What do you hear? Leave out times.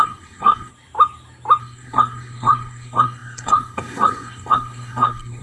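White-breasted waterhen (ruak-ruak) calling.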